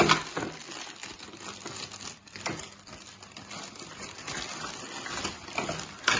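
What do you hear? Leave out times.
Clear plastic packaging bags crinkling and rustling as they are handled and opened to unwrap vacuum cleaner accessories.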